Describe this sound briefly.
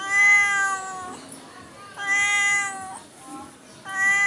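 Domestic cat meowing over and over.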